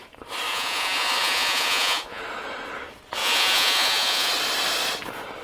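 Green camp pillow being blown up by mouth: three long breaths of air rushing into it, with short pauses between them, the second breath the loudest.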